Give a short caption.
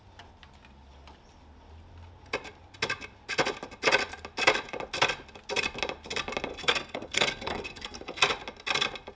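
Hook tool of O1 tool steel cutting a wooden bowl blank on a pole lathe, a rhythmic run of scraping cuts as the work spins back and forth with each treadle stroke.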